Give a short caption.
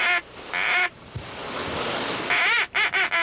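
Hand-blown duck call: a long opening note.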